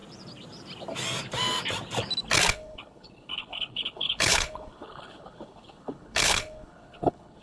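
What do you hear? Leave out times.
Birds chirping and calling in a reed marsh.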